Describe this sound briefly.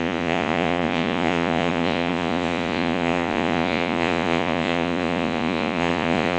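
Metro train running along a station platform: a steady, loud rumble of steel wheels on rails, with faint repeated clicks of the wheels over rail joints.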